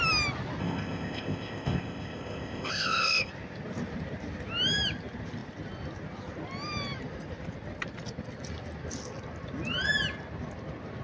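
Rhesus macaque giving five short, high-pitched calls a couple of seconds apart, each rising and then falling in pitch.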